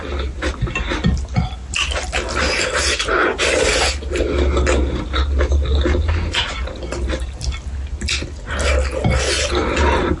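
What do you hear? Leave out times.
Close-miked chewing and wet mouth smacks of a person eating rice and dal by hand.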